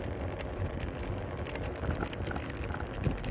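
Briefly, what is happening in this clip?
Xiaomi M365 electric scooter riding over brick paving: a steady rumble and rattle from the wheels and deck, with wind on the microphone.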